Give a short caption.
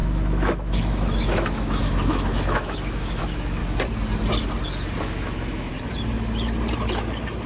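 Bulldozer's diesel engine running steadily while working, with frequent metallic clanks and knocks from the machine.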